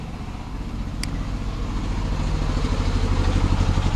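A motor engine running with a low, fast pulse, growing steadily louder toward the end. A single sharp click sounds about a second in.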